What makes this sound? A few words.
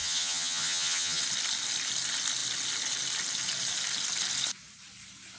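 frying oil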